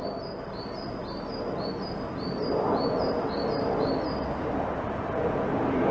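A small songbird repeating a high two-note phrase over and over, quickly, for nearly five seconds. Under it, the rumble of a jet airliner passing overhead grows louder about halfway through.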